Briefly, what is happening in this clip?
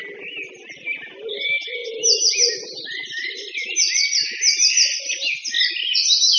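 Birdsong: many short, high, rapid trills and chirps repeating throughout, with softer, lower calls underneath.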